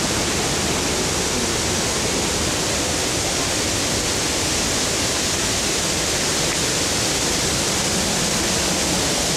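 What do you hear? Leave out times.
Steady rushing of a waterfall: an even, unbroken hiss of falling water.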